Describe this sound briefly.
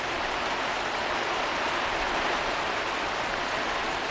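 Torrential monsoon rain pouring steadily onto trees and ground.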